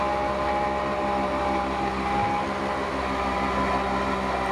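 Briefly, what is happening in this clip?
Yamaha 60 hp two-stroke outboard motor running at cruising speed with the boat under way, over a steady rush of water and wind. Its pitch eases down a little in three steps.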